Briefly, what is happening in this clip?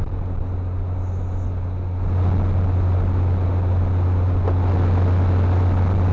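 15 hp Mercury outboard motor running steadily, pushing a Valco aluminium boat along the river, with a constant low engine drone and rushing noise.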